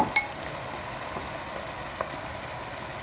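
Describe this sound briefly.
Ground meat with peas and carrots sizzling steadily in a stainless steel pot.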